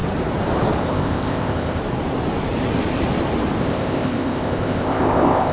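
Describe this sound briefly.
Steady rush of wind, as of flying through the air at speed.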